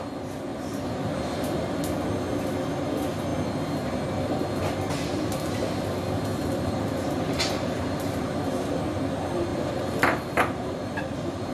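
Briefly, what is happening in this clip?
Kitchen clatter: a few short clinks and knocks of dishes and utensils over a steady rumbling background.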